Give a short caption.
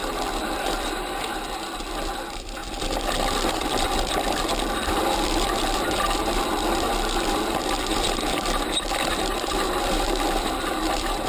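Mountain bike clattering down a rough, rutted dirt trail, picked up by a camera fixed to the bike: a dense, continuous rattle of knocks from the frame and camera mount shaken by the terrain.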